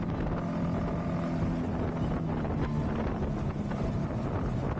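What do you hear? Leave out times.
Honda CB190R motorcycle's single-cylinder engine running steadily while riding, with wind noise on the microphone.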